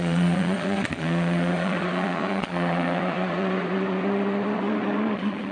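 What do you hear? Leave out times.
Race car engines at full throttle.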